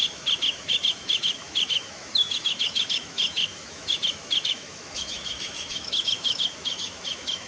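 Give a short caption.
Collared kingfisher calling.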